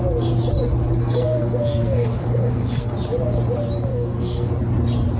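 A pigeon cooing softly, a run of low coos that stops about four seconds in, with faint small-bird chirps in the background.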